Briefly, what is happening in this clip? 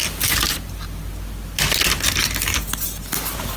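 MAC lipstick tubes handled in a wicker basket.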